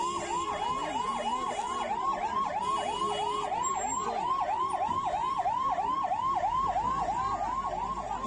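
Ambulance siren sounding in a fast yelp, its pitch sweeping up and down about three times a second.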